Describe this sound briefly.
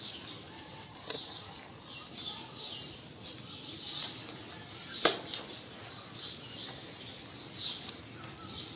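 Small birds chirping over and over in the background, with a steady high-pitched whine.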